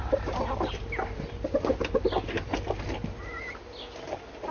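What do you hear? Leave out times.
Flock of hens and a rooster clucking in short scattered calls while foraging.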